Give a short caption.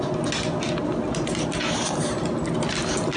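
Small dog's claws clicking and tapping irregularly on a hardwood floor, with light jingling, over a steady low room hum.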